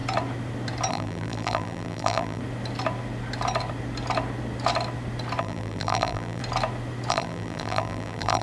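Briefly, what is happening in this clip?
Model magnet-motor wheel spinning.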